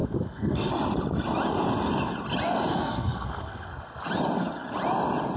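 Traxxas E-Revo electric RC truck driving in three bursts on gravel, its motor whining up and down in pitch as the tyres spin and crunch on the stones. Its rear driveshaft is broken, so it struggles to get away.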